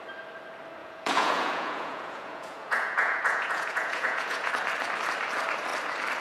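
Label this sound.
crowd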